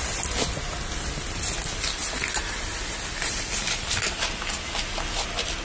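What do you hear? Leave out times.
Several cats crunching dry kibble from a tray: a run of small, irregular crunches and clicks.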